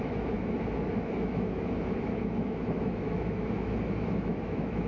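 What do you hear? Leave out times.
Tokyu 8500 series commuter train running in a subway tunnel, heard from inside the car: a steady rumble of wheels and Hitachi traction motors.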